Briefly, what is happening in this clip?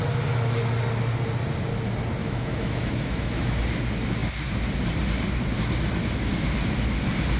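A double-headed diesel-hauled freight train approaching and passing.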